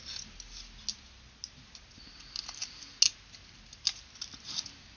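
Small plastic and metal parts of a BlackBerry 957 handheld clicking and tapping as they are fitted back together by hand. The clicks are faint and scattered, with a sharper click about three seconds in and another about a second later.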